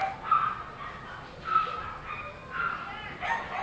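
A dog whimpering and yipping in a series of short, high whines, fairly faint.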